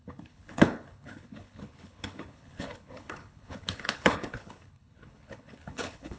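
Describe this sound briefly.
Cardboard shipping box being opened by hand: packing tape slit and torn, flaps pulled back with crinkling and scraping, and several sharp cardboard knocks.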